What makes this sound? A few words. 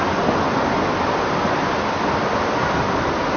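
wind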